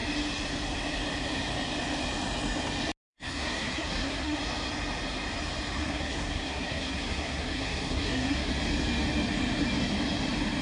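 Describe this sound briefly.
Freight train of loaded hopper wagons rolling past, a steady rumble of wheels on rails.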